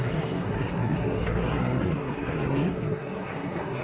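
A steady low engine-like drone, with a faint hum on top that stops suddenly about three quarters of the way through.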